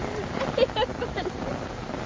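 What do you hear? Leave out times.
Heavy rain falling steadily, pattering on the umbrella held overhead.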